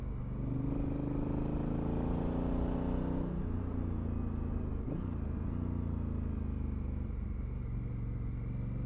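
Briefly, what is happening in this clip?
Honda Africa Twin Adventure's parallel-twin engine pulling hard on a winding road. The revs climb and fall, and the pitch drops suddenly several times as the rider shifts and rolls off the throttle.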